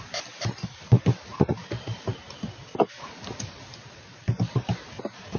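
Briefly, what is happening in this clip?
Computer keyboard being typed on: irregular runs of keystrokes with short pauses between them.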